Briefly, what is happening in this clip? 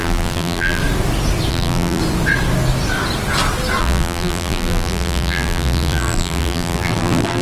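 Barn bird chorus: runs of quick, repeated chattering calls from domestic fowl, with scattered high chirps from small birds.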